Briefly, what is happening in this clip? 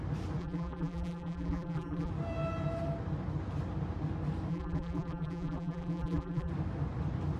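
Diesel train engine running with a steady low throbbing rumble as a locomotive draws up.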